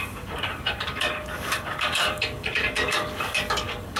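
Allen (hex) key turning a bolt in an aluminium T-top frame clamp, snugging it a few turns: an irregular run of sharp metallic clicks as the key is worked and repositioned.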